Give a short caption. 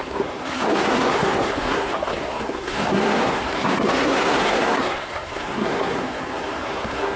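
Ocean surf breaking on a sandy beach.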